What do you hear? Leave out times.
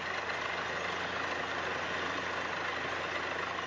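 Truck-mounted borewell drilling rig running steadily, its engine and air compressor blowing water and mud slurry up out of the borehole.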